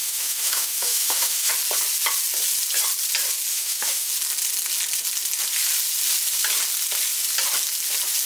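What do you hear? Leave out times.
Food frying in hot oil in a wok, with a steady sizzle, while a wooden spatula stirs it and scrapes and taps against the pan.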